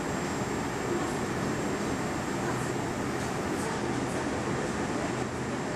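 Moscow Metro 81-765.2 subway car heard from inside the passenger saloon, rolling slowly along a station platform as it comes to a stop: a steady, even rumble and hiss with a few faint high ticks.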